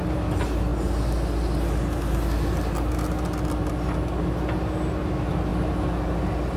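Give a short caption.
JCB 3DX backhoe loader's diesel engine running steadily under load while the backhoe arm digs and swings. There are a few faint sharp knocks.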